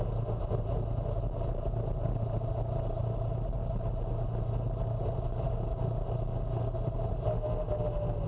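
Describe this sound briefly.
Phatmoto All-Terrain motorized bicycle's small four-stroke engine running steadily under way.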